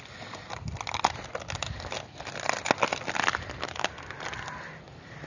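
Footsteps crunching through dry grass and fallen leaves, an irregular run of crackles that grows louder in the middle.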